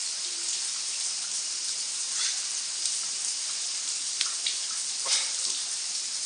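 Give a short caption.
Shower spray running steadily, an even hiss of water.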